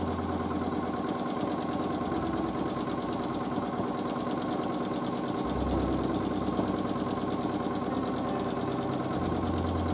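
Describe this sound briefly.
Domestic sewing machine running steadily at high speed, the needle stitching rapidly through a quilt sandwich during free-motion quilting.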